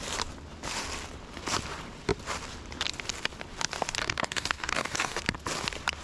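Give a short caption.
Footsteps crunching through dry leaf litter and fallen twigs, with many quick crackles and snaps as the walker moves down a wooded slope. A faint low hum runs underneath.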